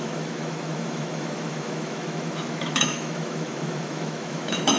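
Three short metallic clinks, at the start, about three seconds in and near the end, as bait molds and tools are handled on a workbench, over a steady fan hum.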